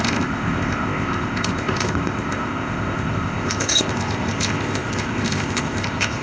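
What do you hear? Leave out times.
Irregular metallic clicks and short clicking runs of a wrench or ratchet on the bolts of a Zamboni's horizontal auger chain mount as they are tightened, over a steady machine hum.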